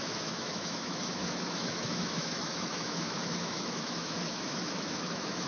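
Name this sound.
water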